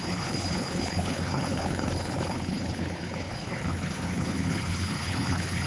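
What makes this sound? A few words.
helicopter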